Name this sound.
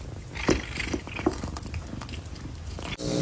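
room tone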